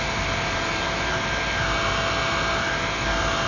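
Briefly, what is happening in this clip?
Handheld hair dryer running steadily on one setting, blowing on a freshly painted canvas to dry the wet acrylic paint; an even rush of air with a faint steady whine.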